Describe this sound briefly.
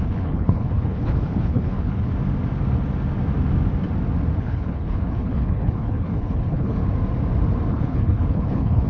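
Steady road noise of a moving car heard from a microphone outside it.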